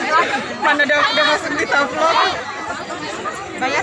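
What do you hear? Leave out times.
People talking over one another: overlapping voices in casual chatter, with no other sound standing out.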